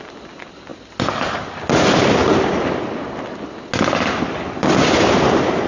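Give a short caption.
Consumer 42-shot fireworks cake firing.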